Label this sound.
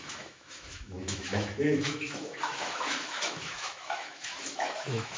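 laughter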